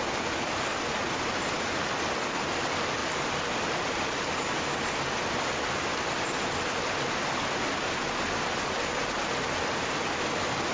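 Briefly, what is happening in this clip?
Aquarium water rushing and bubbling as a steady hiss, with a faint high whine held throughout.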